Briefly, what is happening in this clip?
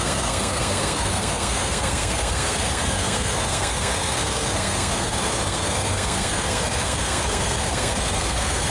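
Water falling over a rock waterfall feature and splashing into a pond, with fountain jets spraying: a steady rushing hiss.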